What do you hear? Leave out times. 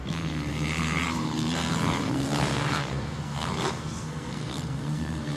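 Motocross dirt bike engine revving hard as it is ridden round a dirt track, the pitch climbing and dropping several times as the rider works the throttle and gears.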